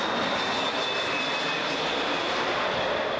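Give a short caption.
Boeing 747-400F's four Rolls-Royce turbofan engines at approach power as the jet passes low overhead on landing approach.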